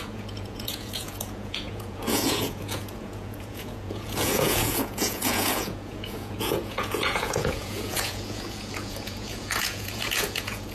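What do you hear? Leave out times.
Langoustine shells cracking and crackling in a series of short sharp clicks as they are peeled by hand.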